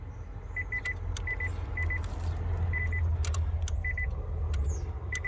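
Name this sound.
car warning chime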